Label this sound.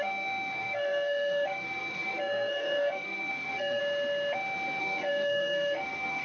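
level crossing alarm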